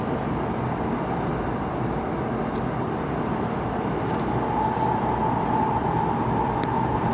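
Airport Railroad express train running through a tunnel: a steady rumble of wheels on rail, joined about four and a half seconds in by a steady whine, with a few faint clicks.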